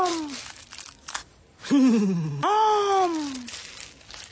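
A man's drawn-out, exaggerated vocal cries, each sliding down in pitch: one at the start and two back to back about one and a half seconds in. Between and after them comes the crinkling of a thin clear plastic bag being crumpled in his hands.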